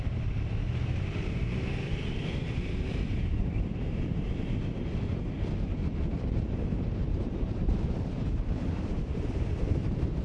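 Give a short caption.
Wind buffeting the microphone of a helmet camera on a moving motorcycle, over the bike's engine.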